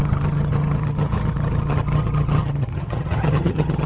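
Motorcycle engine running while riding along at road speed, with a heavy, steady low rumble that eases briefly about two and a half seconds in.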